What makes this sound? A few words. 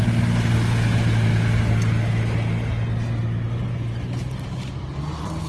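SUV engine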